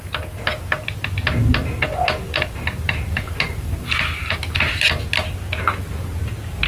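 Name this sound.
screwdriver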